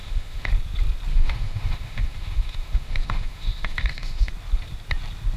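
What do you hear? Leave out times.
Wind buffeting the microphone of a camera on a moving bicycle, a steady low rumble, with scattered light ticks and clicks throughout.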